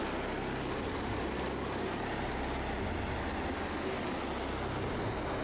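Handheld gas blowtorch burning with a blue flame, giving a steady rushing noise.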